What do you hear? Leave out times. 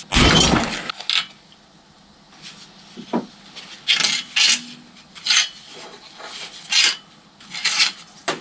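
Hand ratchet with a 10 mm socket clicking in quick, even strokes as crankcase bolts are worked loose.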